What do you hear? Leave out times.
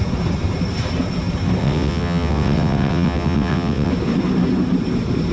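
Narrow-gauge steam train on the move, heard from on board: a steady rumble of the locomotive and carriages with wheel clatter on the rails.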